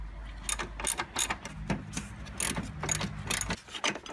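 Hand socket ratchet clicking in quick, uneven runs of strokes as the engine mount bolts are loosened.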